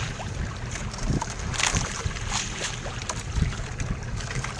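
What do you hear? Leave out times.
Steady low rumble of wind and water around the microphone, with a few faint clicks and knocks scattered through.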